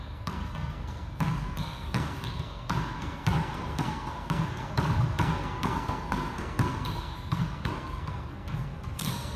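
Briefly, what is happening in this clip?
A solo racquet-and-ball rally on an enclosed court.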